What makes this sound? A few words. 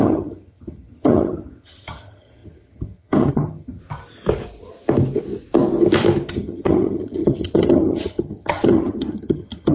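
hammer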